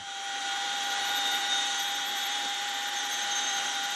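Firefighting helicopter heard from aboard: a steady, high turbine-and-gearbox whine over rushing noise, unchanging throughout.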